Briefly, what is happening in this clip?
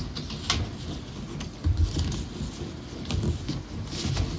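Small cardboard accessory box and its insert being pried open and handled by toes: light scraping and rustling with scattered clicks.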